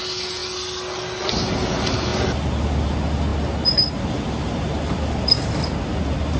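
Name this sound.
vacuum cleaner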